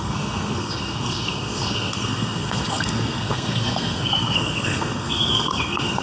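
Water in a plastic wading pool lightly splashing and dripping as a toddler moves his hands in it, with a few sharp drips near the end. Faint bird chirps over a steady outdoor background.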